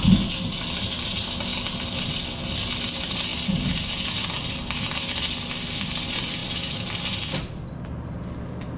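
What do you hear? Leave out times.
Two long bursts of hissing spray from a hand-held trigger gun on a hose.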